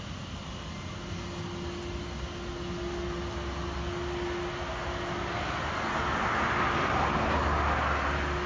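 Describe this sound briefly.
A vehicle passing.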